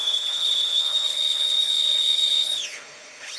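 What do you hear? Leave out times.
Vacuum-cleaner-powered twin air turbine rotary tool spinning up and down: its high whine rises and falls in several quick surges over the steady drone of the vacuum cleaner.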